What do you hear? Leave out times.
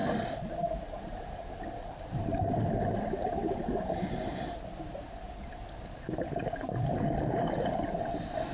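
Scuba diver breathing through a regulator, heard underwater.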